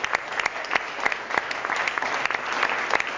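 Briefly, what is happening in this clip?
Audience applauding.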